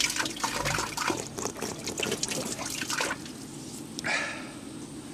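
Mineral spring water splashing from the spout of a hand-cranked spring pump for about three seconds while the handle is worked, then a short further splash about a second later.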